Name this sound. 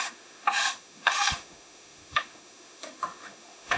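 knife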